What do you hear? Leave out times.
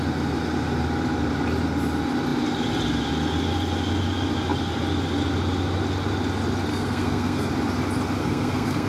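Heavy diesel earthmoving machinery running steadily. Its deep engine drone strengthens and eases in long stretches, a few times over.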